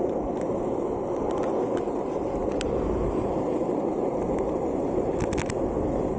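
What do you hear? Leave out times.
Land Yacht cruiser longboard rolling on rough asphalt: a steady wheel rumble that grows a little louder as the board gathers speed, with a few sharp clicks.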